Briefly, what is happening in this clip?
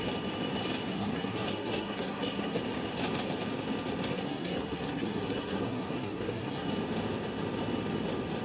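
CRJ-900 jet engines heard from inside the cabin, with a steady whine at low power.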